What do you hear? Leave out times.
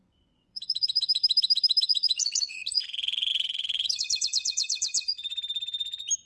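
European goldfinch singing.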